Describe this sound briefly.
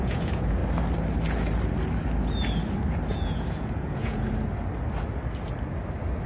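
Steady high-pitched chorus of late-summer insects, with a few short falling chirps over it. Occasional soft footsteps sound on leaf litter.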